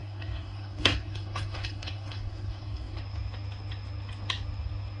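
A baby macaque handling a small cardboard box on a plastic toy: a scatter of sharp clicks and light taps, the loudest about half a second in and another about four seconds in, over a steady low hum.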